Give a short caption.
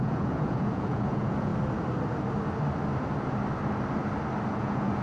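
MTR Island Line M-Train pulling into the station and slowing to a stop beside the platform, with steady running and rolling noise.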